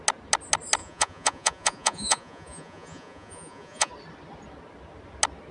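Computer mouse clicking: a quick run of about eleven sharp clicks, roughly four a second, then two single clicks later on. It is the pointer working the scroll arrow of a drop-down list.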